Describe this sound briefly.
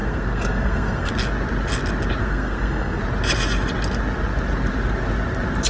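Drinking from a large paper cup, with a few small clicks and a short sip.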